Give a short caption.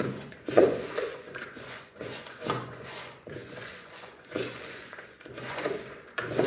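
Stirring a stiff mix of oats, peanuts and melted peanut butter in a large plastic mixing bowl.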